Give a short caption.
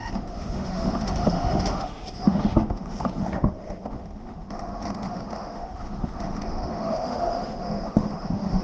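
Mountain bike riding a rough dirt and stone singletrack, heard from a camera mounted on the bike.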